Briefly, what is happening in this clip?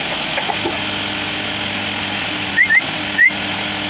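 JCB 3CX backhoe loader's four-cylinder diesel engine running steadily under digging load.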